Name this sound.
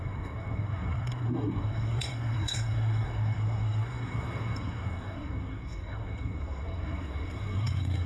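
cutlery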